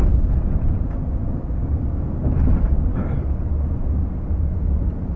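In-cab sound of a DAF XF 460 truck's six-cylinder diesel at road speed: a steady low engine and road drone. A brief loud rush of noise comes right at the start and a smaller one about two and a half seconds in.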